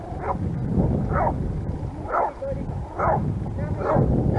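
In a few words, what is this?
dog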